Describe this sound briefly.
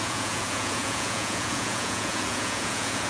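Automatic rollover car wash at work: rotating brushes scrubbing a car under water spray, a steady rushing hiss over a low machinery hum.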